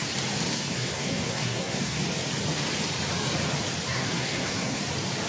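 Steady hiss of water spilling over the pool edge into the slotted overflow gutter, an even rushing with no breaks.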